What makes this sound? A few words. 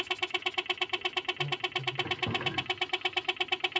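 air compressor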